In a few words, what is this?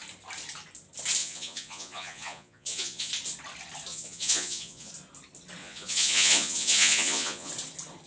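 water splashing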